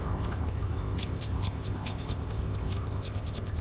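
A scratch-off lottery ticket being scratched: a run of light, irregular scratching strokes, faint over a low steady hum.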